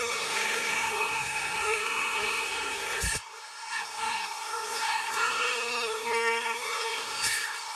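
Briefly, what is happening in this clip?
Handheld router running with a steady high whine.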